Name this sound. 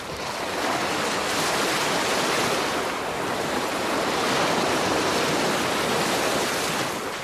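ocean waves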